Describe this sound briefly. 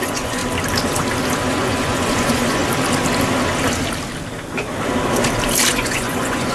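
Panasonic NA-FS160P3X 16 kg top-loading washer in its Super Delicado wash phase: water churning and sloshing in the tub over a steady motor hum.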